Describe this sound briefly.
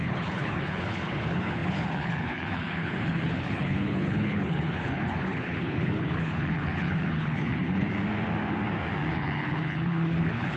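Several motocross bikes racing around a dirt track, their engines revving up and down and overlapping into a continuous drone.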